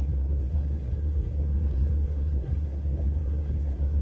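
Steady low rumble inside an airliner cabin during descent on approach: engine and airflow noise heard from a window seat.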